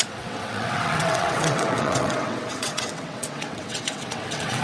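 Metal clinking and rattling of steel spike bolts and nuts being handled and threaded on by hand on a steel aerator plate: many small sharp clicks, over a soft rushing noise that swells and fades through the middle.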